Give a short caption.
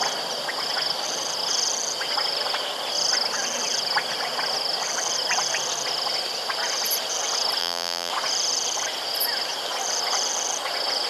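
Chorus of insects.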